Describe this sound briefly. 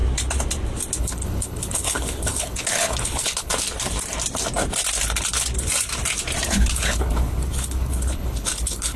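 Scissors snipping again and again through tape and paper wrapped around a bottle, with crinkling of the wrapping and handling noise in between.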